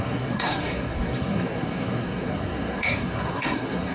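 A toddler eating cake from a plate with a fork and her fingers: four short, sharp clicks and clinks, one about half a second in and three in quick succession near the end, over a faint steady hum.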